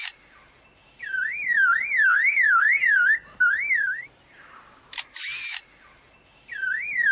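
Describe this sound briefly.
Superb lyrebird mimicking a camera shutter, a sharp click and a short burst.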